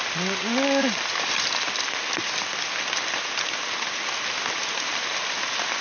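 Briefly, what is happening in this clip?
Light drizzle falling on foliage, a steady fine hiss.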